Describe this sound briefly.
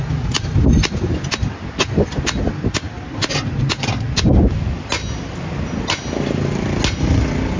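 Hand hammer striking a steel piece held on the hub of a truck clutch plate.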